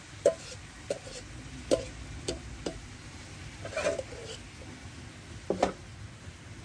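A pan of chicken adobo sizzling and bubbling as the soy-vinegar sauce cooks down. A steady hiss carries sharp pops and clicks scattered through it, more of them near the start.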